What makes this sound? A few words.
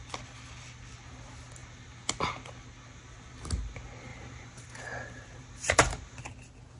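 plastic sleeve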